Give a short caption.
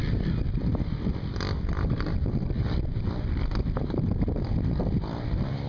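Dirt bike engines revving up and down as riders lap a motocross track.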